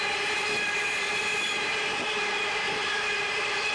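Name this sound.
freight train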